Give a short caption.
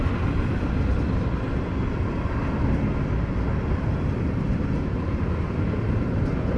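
Double-stack intermodal container train rolling past, its steel wheels running on the rails in a steady loud rolling noise.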